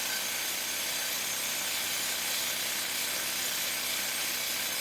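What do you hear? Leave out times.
Toku TS 55 pneumatic rock drill hammering into rock, running steadily without a pause.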